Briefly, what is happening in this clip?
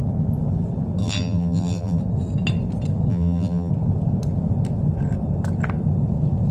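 Gas-fired metal-melting furnace's burner running with a steady low rumble.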